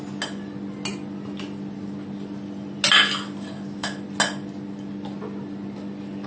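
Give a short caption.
Metal spoon clinking against a glass bowl and plate while scooping a wet yogurt-dressed salad: a few light clicks.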